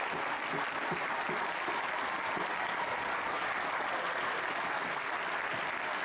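Large audience applauding, many hands clapping at a steady level.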